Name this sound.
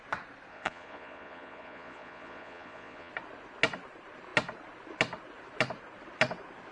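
chopping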